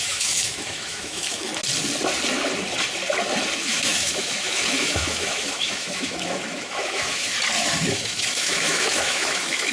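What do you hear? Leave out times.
Elephants drinking at a water hole.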